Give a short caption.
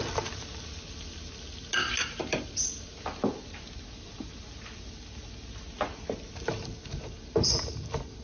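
Sliced onions and tomato wedges frying in hot oil in a nonstick pan: scattered clatters and knocks as food drops in and a spatula works the pan.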